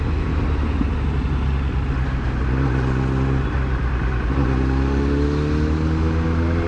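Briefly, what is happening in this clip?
Kawasaki Z900's inline-four engine running under way.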